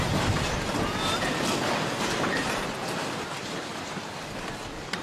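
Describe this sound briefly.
Earthquake shaking a street.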